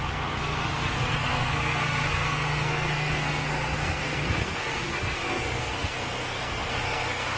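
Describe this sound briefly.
A small engine running steadily.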